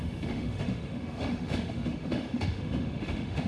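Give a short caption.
An LNER InterCity 225 train, a Class 91 electric locomotive hauling Mark 4 coaches, rolling past with a rumble.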